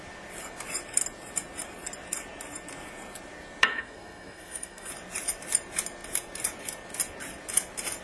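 Small metal clicks and taps from a brass toilet ball cock and its nut being handled against a porcelain tank lid, with one louder, briefly ringing clink about three and a half seconds in. Quick clicks come thick and fast in the second half.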